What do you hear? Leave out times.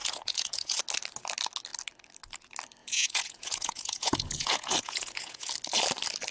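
Foil wrapper of a baseball card pack being torn open and crinkled by hand.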